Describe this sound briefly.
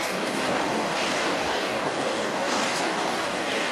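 Intermodal freight cars rolling steadily past close by, their wheels clacking over the rail joints, with a brief high wheel squeal now and then.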